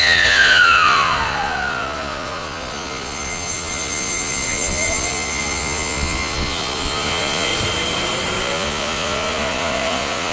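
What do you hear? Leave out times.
Seibu 20000 series electric train pulling away, the whine of its inverter-driven traction motors climbing slowly in pitch in several tones as it accelerates.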